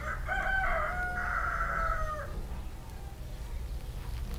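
Rooster crowing once, a single crow lasting about two seconds.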